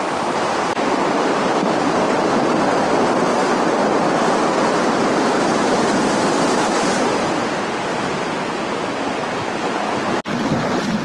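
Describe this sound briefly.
Surf breaking and washing over a pebble beach, a steady rush of waves.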